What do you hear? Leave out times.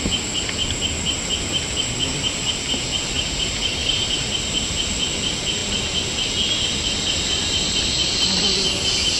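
Forest insect chorus: a steady high-pitched buzz.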